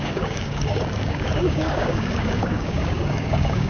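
Steady flowing river water, with faint handling noise from a spinning rod and reel as a hooked fish is reeled in.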